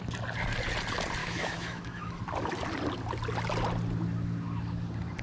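Rustling of grass and brush, then a fishing lure cast into shallow river water, landing with a small splash about two and a half seconds in.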